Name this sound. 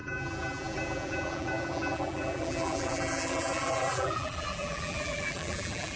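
train horn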